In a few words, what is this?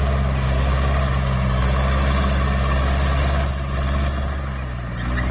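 bulldozer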